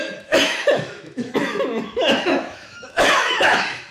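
A man coughing several times in sharp bursts while laughing: a cough just after the start and two more close together about three seconds in.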